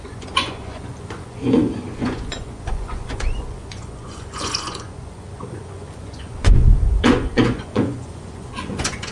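Sparse light clinks and taps of cutlery on a plate and cup as a man eats breakfast, with a few louder dull thuds about six to seven seconds in.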